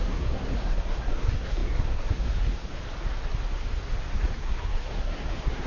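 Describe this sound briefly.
Wind buffeting the microphone: a steady, loud low rumble with a hiss above it.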